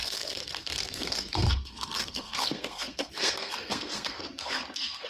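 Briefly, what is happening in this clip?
Close-up chewing and crunching of crispy roasted pork fat, with wet smacking and sucking at the lips as meat is pulled off the bone. It comes as a dense, uneven run of small crackles with brief pauses between bites.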